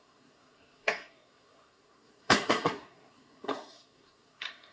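Kitchenware knocking and clinking: a wooden spoon and a steel plate striking a pan as rice is spread in it. There are single knocks near the start and about a second in, a quick loud run of clinks about halfway, and two lighter knocks near the end.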